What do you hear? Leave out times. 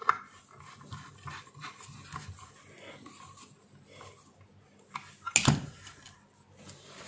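Irregular clicks, knocks and light rattles of a steam iron's hard plastic housing parts being handled and fitted together during reassembly.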